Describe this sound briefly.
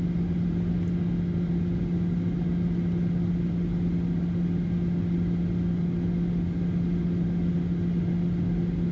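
Jet engine and airflow noise inside an airliner cabin on the descent to land.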